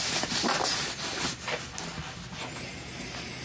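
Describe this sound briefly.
Light handling noises: a few small clicks and rubbing as a bottle of Loctite 243 threadlocker and a rag are handled at an engine's cylinder head studs.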